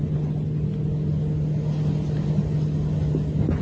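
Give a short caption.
Steady low drone of a car heard from inside the cabin.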